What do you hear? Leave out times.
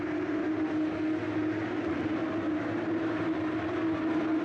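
A steady mechanical hum, level and unchanging in pitch, from a running machine or vehicle that stays in place rather than passing by.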